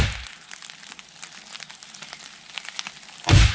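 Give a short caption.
Wooden peg being driven into a log wall with blows from an axe.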